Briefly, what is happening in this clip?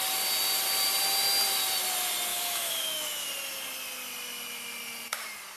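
Siemens hand mixer's electric motor running, freshly repaired.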